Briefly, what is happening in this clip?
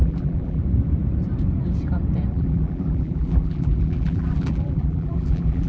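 Steady low rumble of a moving train heard inside the passenger carriage, with scattered clicks and knocks in the first part.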